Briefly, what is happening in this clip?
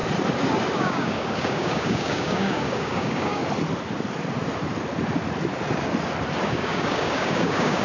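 Steady wind buffeting the microphone over the wash of choppy sea water, an even rushing noise with no distinct events.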